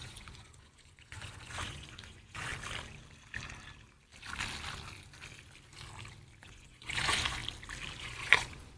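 Boiling water poured from a plastic cup onto salted goat offal in a plastic basin, to scald and clean it. The water trickles in a series of short pours, with a longer, louder pour near the end.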